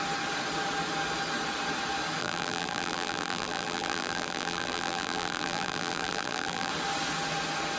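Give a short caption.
Steady whir of the cooling fans in rack-mounted network switches, with a steady whine held under it.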